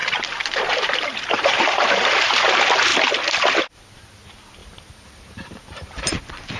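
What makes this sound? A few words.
dog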